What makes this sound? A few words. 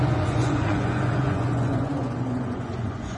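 fire engine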